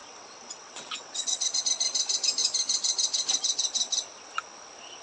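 Steady, high-pitched insect drone, with a loud rapid chirping trill of about nine pulses a second that starts about a second in and stops after about three seconds.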